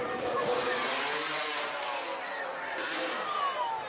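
Motocross bike engine revving, its pitch rising and falling, with a falling note near the end.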